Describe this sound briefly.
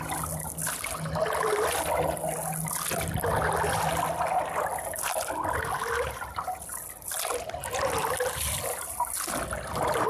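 Paddle strokes in lake water: the blade dipping and pulling.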